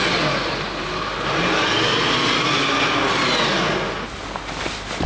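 Electric wheel motors of a self-following smart suitcase whining as it rolls along behind a walking person, the pitch rising and falling as it speeds up and slows. A loud thump comes near the end.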